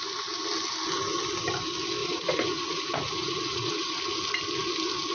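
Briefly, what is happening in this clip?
Onion, tomato, green chilli and garlic pieces frying in oil in a non-stick pan for a tomato chutney: a steady sizzling hiss with occasional light clicks.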